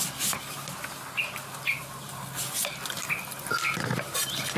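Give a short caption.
Kitchen knife scraping the seeds out of green papaya and cutting its flesh on a wooden chopping board.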